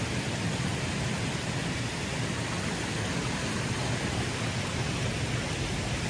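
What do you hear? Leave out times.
Steady, even rushing hiss at a constant level, with no distinct events.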